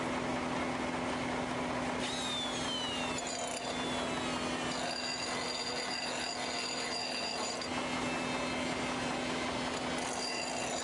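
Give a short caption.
Air-powered die grinder running at speed, grinding the cutting edge of a steel finishing-mower blade. It makes a steady loud whine, and high grinding tones come and go in long stretches as the stone bears on the blade.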